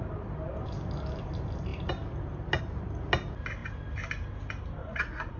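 Knife cutting through a toast sandwich on a ceramic plate: a scatter of sharp clicks and short scrapes of the blade against the plate, the loudest about three seconds in, over a faint low hum.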